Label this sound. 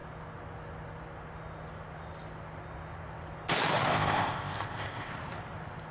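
shotgun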